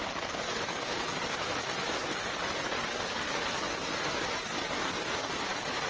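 Heavy rain falling steadily onto a flooded street, an even, unbroken hiss of rain on water.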